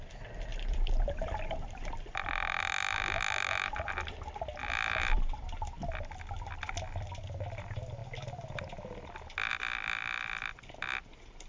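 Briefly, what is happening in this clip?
Underwater sound heard through a camera's waterproof housing: a steady low rumble of water with several short noisy water bursts.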